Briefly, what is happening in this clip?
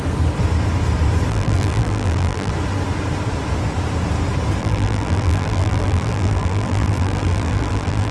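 Steady low rumble of a car's tyres and engine at road speed, heard from inside the cabin.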